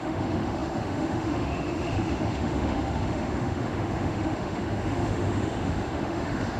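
Passenger train of coaches moving away down the line, a steady low rumble.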